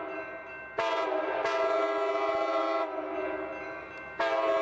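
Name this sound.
train horn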